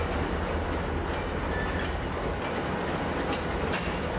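NSW 48 class diesel locomotive with an Alco engine rolling past close by, the engine drone and the wheels on the rails mixed in a steady loud rumble. The low engine drone drops away about two and a half seconds in as the locomotive moves off.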